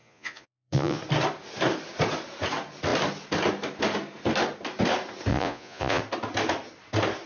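Quick footsteps on an indoor floor, about three a second, starting about a second in. Rustling and handling noise sit close to the microphone as the walker carries a handheld camera.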